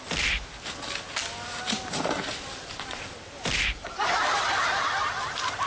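Two loud thuds about three seconds apart, an old rubber car tyre being dropped and slapped onto the asphalt road. Right after the second, a hissing rush lasting about two seconds.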